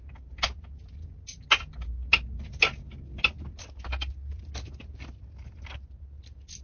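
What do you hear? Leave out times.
Irregular clicks, taps and light metallic clatter of hand tools and small parts being handled on a pocket bike.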